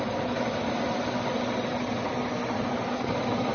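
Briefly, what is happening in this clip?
Metal lathe running steadily while turning a steel spur gear on a mandrel, the motor and drive giving an even hum with a few steady tones.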